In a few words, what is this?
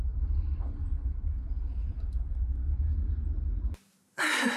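car interior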